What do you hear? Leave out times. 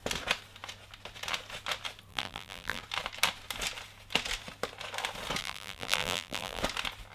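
Cloth rubbing and rustling against the plastic housing of a Dyson V11 high torque cleaner head as its brush-bar compartment is wiped out, in irregular strokes with small plastic knocks and clicks.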